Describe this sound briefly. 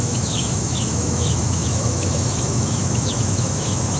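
Park ambience: insects trilling in one steady high band, with short high chirps dotted all through it, over a low steady rumble of the surrounding city.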